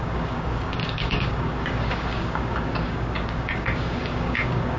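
Playing cards handled and nudged into place on a cloth-covered table: faint, irregular small clicks and taps, a few together about a second in and more between three and a half and four and a half seconds.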